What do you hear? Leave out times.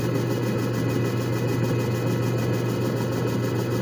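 JFJ Easy Pro disc repair machine running a repair cycle on its two-minute setting: a steady motor hum with a whirring rush as the disc spins.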